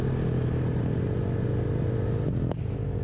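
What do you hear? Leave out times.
ATV engine running steadily, heard from on board the machine.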